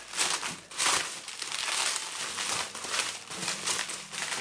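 Plastic bubble wrap crinkling and rustling in irregular handfuls as it is pulled and peeled off a plastic bottle.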